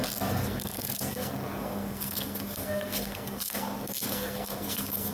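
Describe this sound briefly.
Small plastic-covered pocket diary being handled.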